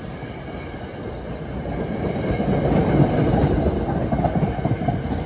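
NJ Transit passenger coaches rolling past close by: a steady rumble of steel wheels on the rails that swells to its loudest about two and a half to four and a half seconds in, then eases off.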